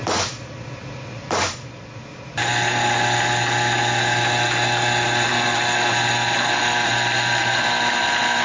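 Two sharp hammer strikes on a centre punch marking a stainless steel rod, then a drill press starts abruptly about two seconds in and runs steadily with a mix of level whines and hum, a 7/64-inch bit drilling through the rod clamped in a vise.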